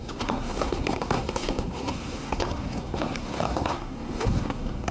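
A cardboard perfume box being turned over and handled in the hands and opened: scattered light taps, scrapes and rustles, with the sharpest click about five seconds in.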